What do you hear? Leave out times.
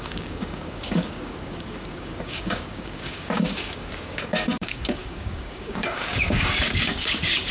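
Raw chicken pieces knocking and clattering as they are tipped from a metal platter into a large metal pot.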